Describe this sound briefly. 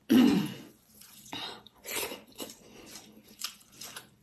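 Close-up mouth sounds of eating pork trotters by hand: chewing, biting and wet smacking in many short clicks.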